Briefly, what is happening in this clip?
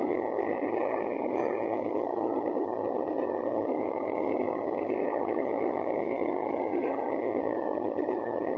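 Freight train of steel hopper wagons rolling past close by: a steady, continuous rumble of wheels running on the rails.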